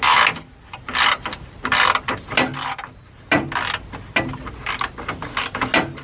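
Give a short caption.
Hands working the plastic headlight assembly and grille trim of a 1988 Ford F-250 loose.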